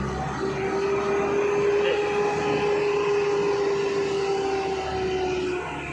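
Truck on the move: steady engine and road noise with a steady whine that starts about half a second in and fades out near the end.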